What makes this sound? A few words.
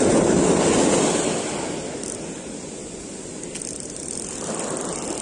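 surf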